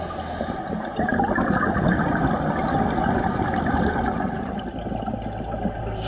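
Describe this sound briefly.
Scuba regulator breathing recorded underwater.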